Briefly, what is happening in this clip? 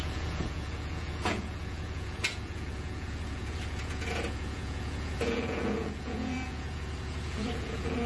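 Pickup truck engine idling with a steady low rumble as the truck reverses slowly toward the trailer hitch.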